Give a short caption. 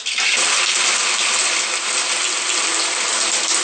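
Wall-mounted shower taps being turned, with a few clicks and a short loud burst of noise.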